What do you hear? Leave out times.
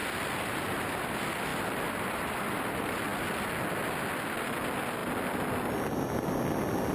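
Model airplane's motor and propeller heard from a camera mounted on the plane. It runs with a steady whine at low throttle.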